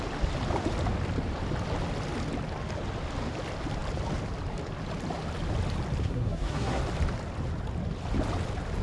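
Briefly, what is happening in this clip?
Open-air hush of wind and lapping water, a steady hiss that swells now and then.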